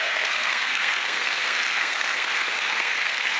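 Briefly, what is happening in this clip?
A large theatre audience applauding: loud, steady clapping that carries on without a break.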